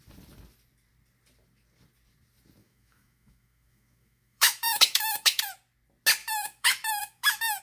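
A plush squeaky toy being bitten by a dog: two quick runs of sharp squeaks, about five each, starting about four and a half seconds in, each squeak dropping in pitch as it ends.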